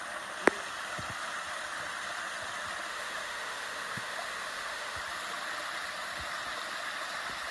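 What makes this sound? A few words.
waterfall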